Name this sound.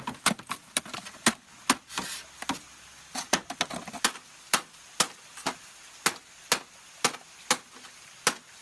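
chopping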